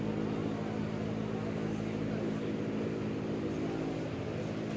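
Steady low mechanical hum holding one constant pitch, without a break.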